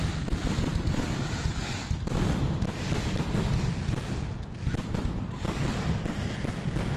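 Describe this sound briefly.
Fireworks going off at close range: shells launching and bursting in rapid, near-continuous succession, loud, with crackling between the bangs.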